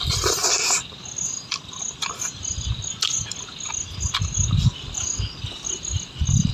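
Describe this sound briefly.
Close-up chewing and biting of boiled pork and raw greens, with irregular crunches and wet mouth clicks. Underneath, crickets chirp in a steady, rapid, high pulse.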